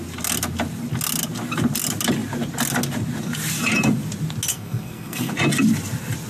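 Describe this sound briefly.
Hand socket ratchet clicking in short irregular runs with scattered sharper metal clicks, as a rusty screw is worked loose overhead.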